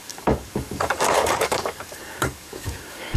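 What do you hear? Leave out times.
A few hard knocks and a short clatter of wood and tools being handled on a workbench.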